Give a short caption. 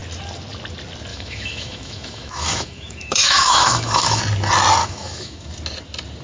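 A spoon stirring and scraping in a cooking pan of curry, with a few light clicks.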